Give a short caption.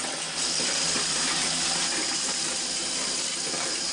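Glass marbles clattering and rolling over the steel strips, plates and chutes of a working Meccano marble machine.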